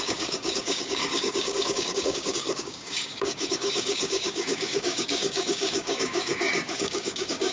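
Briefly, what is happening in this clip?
Blue colored pencil scratching back and forth on paper in rapid, even shading strokes, with a few brief pauses.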